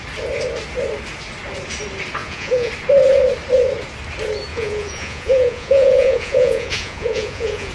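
A pigeon cooing: a run of low, short, slightly falling notes in uneven groups, starting about half a second in and stopping near the end. Steady rain with scattered drips runs underneath.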